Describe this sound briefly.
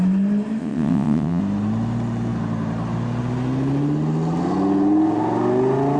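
Supercar engines, Lamborghinis among them, accelerating hard one after another. Each engine climbs in pitch and drops back at every upshift, several times over.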